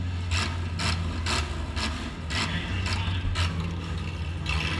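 Demolition derby car's engine running low and steady, heard from inside the gutted cabin. Over it comes a string of about eight short, sharp bangs, roughly one every half second.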